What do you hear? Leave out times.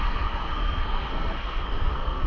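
Wind buffeting the camera microphone with a heavy rumble, over the steady hiss of ocean surf.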